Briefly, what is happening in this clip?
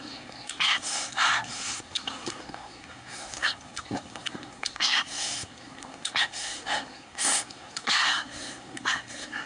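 Close mouth sounds of someone eating with his fingers: irregular smacks, sucks and short breathy puffs.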